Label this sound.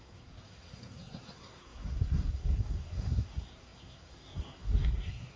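birds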